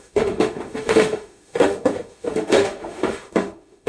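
Hard plastic toy pieces knocking and rattling as they are handled and fitted into a plastic toy lab case. They come in a run of short clatters with brief gaps, the loudest near the end.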